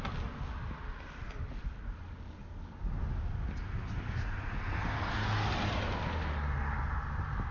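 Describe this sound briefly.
A passing vehicle.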